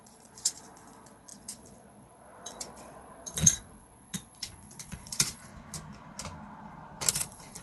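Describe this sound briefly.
Irregular clicks and taps of small plastic and metal parts on a Traxxas TRX-4 rear axle being handled and fitted by hand, over soft rustling.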